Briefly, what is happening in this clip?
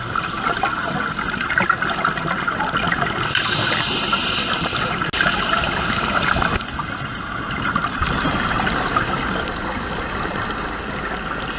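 Underwater sound heard through a diving camera.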